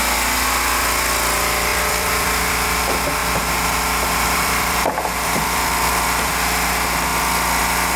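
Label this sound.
air compressor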